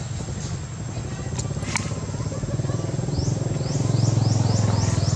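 Low, steady engine drone with a fine regular pulse, growing louder in the second half, with a sharp click about one and a half seconds in. A run of quick, rising, high chirps repeats several times a second near the end.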